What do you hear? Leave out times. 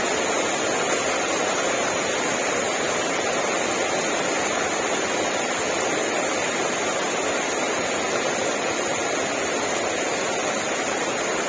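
Steady rain falling on garden plants and surfaces, an even, unbroken hiss.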